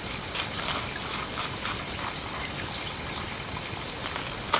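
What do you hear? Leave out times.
Forest insects droning in a steady high trill.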